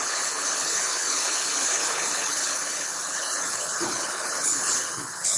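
Cauliflower, potato and tomato pieces sizzling in oil in a metal kadai, a steady hiss. Near the end come two sharp clicks.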